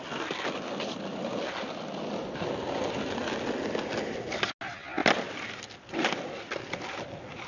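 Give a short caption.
Skateboard wheels rolling over rough, cracked asphalt, with sharp clacks now and then as the tail pops and the board lands during flatground tricks such as kickflips and shove-its.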